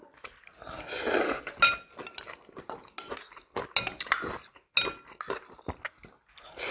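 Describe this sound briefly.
Close-up chewing and crunching of pan-fried chicken, with wet mouth sounds.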